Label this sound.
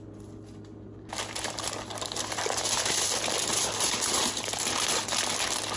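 crinkling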